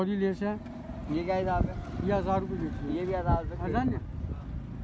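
Mostly speech: people talking, over a steady low background rumble.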